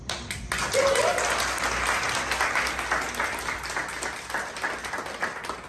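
A roomful of people applauding, starting about a third of a second in and thinning toward the end. A single voice calls out briefly about a second in.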